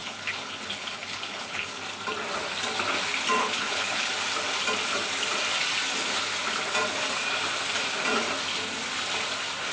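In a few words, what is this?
frying food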